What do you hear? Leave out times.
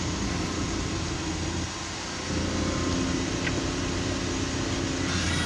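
Engine of the vehicle running steadily, heard from inside the cab, under a constant hiss of rain and tyres on the wet road.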